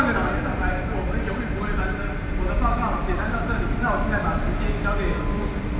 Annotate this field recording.
Distant voices of protest, Sports center rear ventilation equipment noise, Traffic Noise, The pedestrian, Sony PCM D50 + Soundman OKM II